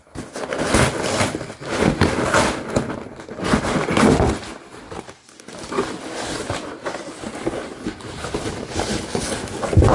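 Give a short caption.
Cardboard shipping box being torn open by hand, with irregular bursts of ripping, crinkling of packing material and handling of the carton, and a few sharper rips.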